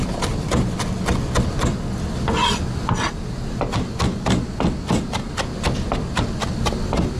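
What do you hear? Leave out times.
Kitchen knife working on a chopping board.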